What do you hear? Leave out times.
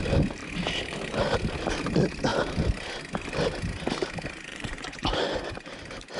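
Mountain bike being ridden over rough ground, its frame and parts rattling with irregular knocks over a steady rush of noise.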